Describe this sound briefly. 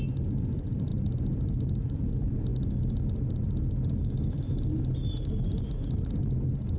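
Steady low rumble of engine and tyre noise inside the cabin of a Citroen C3 Aircross, its 1.2-litre turbo-petrol three-cylinder engine pulling gently at low revs while cruising at about 40–45 km/h.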